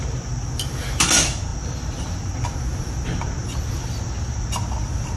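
Small clicks and scrapes of metal pliers working the old gasket out of a plastic oil filter housing, with one louder clack about a second in. A faint steady high hiss runs underneath.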